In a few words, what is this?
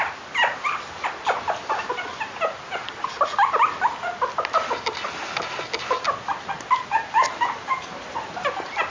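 puppy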